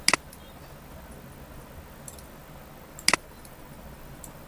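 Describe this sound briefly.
Computer mouse button clicking.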